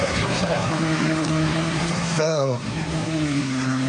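An engine running at a steady pitch, which drops slightly about three seconds in. A man says one short word partway through.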